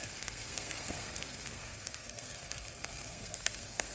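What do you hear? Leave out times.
Food sizzling on a barbecue grill over a crackling fire: a steady hiss with scattered sharp pops.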